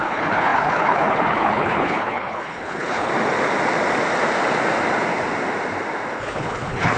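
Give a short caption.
Low surf breaking and washing up a sandy beach, with wind.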